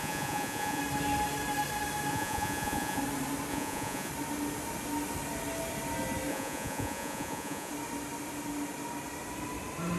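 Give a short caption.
Chennai Metro electric train moving along the platform: steady rolling noise with a held electric whine of several tones.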